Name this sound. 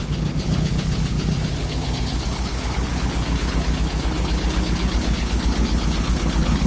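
car engine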